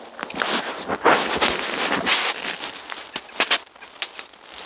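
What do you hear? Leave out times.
Footsteps pushing through dry grass and brush, with rustling and irregular crackling twig snaps.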